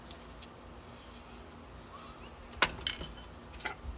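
Crickets chirping steadily, with a few sharp clinks and knocks of a ceramic bowl, spoon and glass beer bottle on a glass-topped table. The loudest comes about three seconds in.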